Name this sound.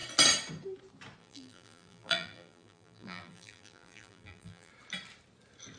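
dishes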